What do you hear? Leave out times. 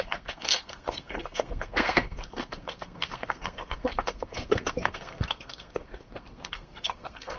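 A person chewing pizza close to a clip-on microphone: a dense run of irregular wet mouth clicks and smacks.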